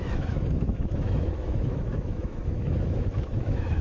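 Wind buffeting a motorcycle-mounted microphone while riding, with the motorcycle's engine and road noise running underneath as a steady low rumble.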